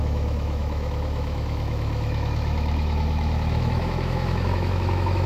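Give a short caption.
JCB 3DX Eco backhoe loader's diesel engine running steadily up close, its low engine note shifting abruptly a few times.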